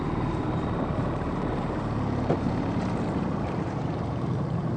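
Boat motor running steadily at low trolling speed, a low even hum.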